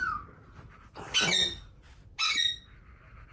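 Permanent marker's felt nib squeaking on paper as it dabs small dots: three short, high squeaks falling in pitch, the first faint and the next two louder.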